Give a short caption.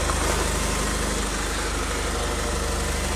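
Mitsubishi Eclipse GS-T's turbocharged 2.0-litre four-cylinder engine idling steadily, a low even hum, with scattered light clicks over it.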